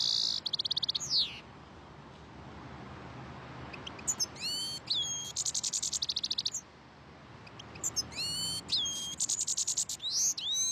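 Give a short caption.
European goldfinch singing: bursts of twittering phrases and fast trills, broken by short pauses, over a steady background hiss.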